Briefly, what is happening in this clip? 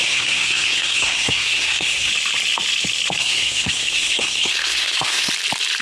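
Pestle pounding in a mortar.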